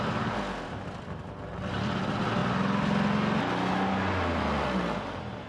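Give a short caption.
A 1998 GMC Safari's 4.3 L Vortec V6 heard at the tailpipe.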